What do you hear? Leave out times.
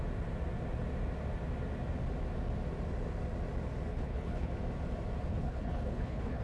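Single-engine light aircraft's piston engine and propeller running steadily in flight, a loud, even drone heard from inside the cockpit.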